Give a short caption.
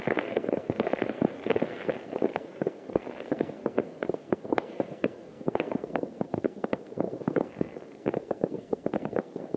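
Many fireworks and firecrackers going off at once: a dense, unbroken barrage of bangs and crackles with no pause.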